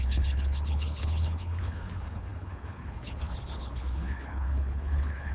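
Small birds twittering in quick runs of high chirps, one at the start and another about three seconds in, over a steady low rumble.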